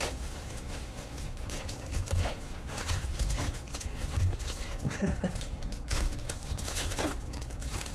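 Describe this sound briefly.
A few knocks and clicks as a small cardboard card box is handled and opened.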